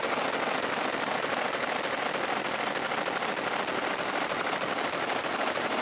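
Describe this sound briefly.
Fiber laser engraving a steel Glock 19 slide: a steady, dense, rapid crackling buzz as the pulsed beam marks the metal.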